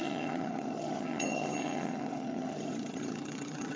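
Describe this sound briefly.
Small motorcycle engines revving up and down over and over as riders force bikes loaded with sacks of rice through deep mud.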